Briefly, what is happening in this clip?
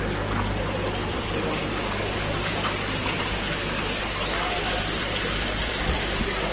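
Steady rush of running water, with a low steady hum underneath.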